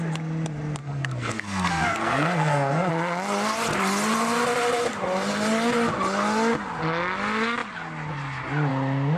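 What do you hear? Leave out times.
Opel Ascona B drift car's engine revving hard, its pitch rising and falling again and again as the driver works the throttle through a slide, with the rear tyres squealing as they spin and smoke.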